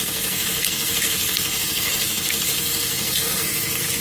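Crisp crunches of a raw Indian gooseberry (amla) being chewed, about once a second, over a steady low hum.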